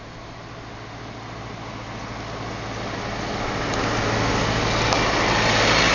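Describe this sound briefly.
Buses driving past one after the other.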